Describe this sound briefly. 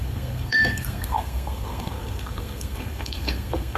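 Slate pencil bitten and chewed close to a lapel microphone.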